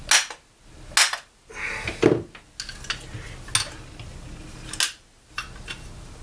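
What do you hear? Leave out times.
Sharp metallic taps and knocks of hand tools against parts of a Stihl SR 420 blower's two-stroke engine during teardown.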